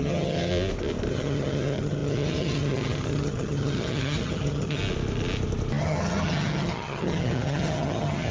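Dirt bike engine running and revving, its pitch rising and falling, with clatter over it. The sound dips briefly about seven seconds in, then picks up again.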